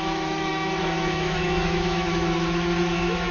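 Small folding quadcopter drone hovering close by, its propellers giving a steady whine.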